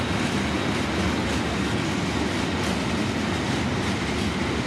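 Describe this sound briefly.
A long freight train of covered wagons rolling steadily past at close range, its wheels clattering over the rail joints.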